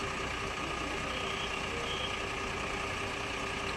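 Vehicle engine idling steadily, a constant hum that does not change.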